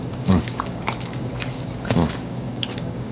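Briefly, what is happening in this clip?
Close-miked chewing and wet mouth clicks of people eating baked chicken and corn on the cob, the clicks scattered and irregular over a faint steady low hum.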